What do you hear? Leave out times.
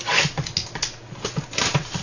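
Foil trading-card pack wrappers crinkling and tearing open, with cards being handled, in irregular spells of rustling and crackling. A low steady hum runs underneath.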